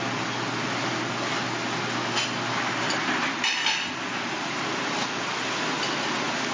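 A steady roaring noise with a few sharp clinks of metal or glass a little past the middle.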